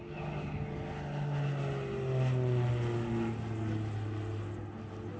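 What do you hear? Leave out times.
Twin piston engines and propellers of a Piper Navajo droning as it climbs out and flies past.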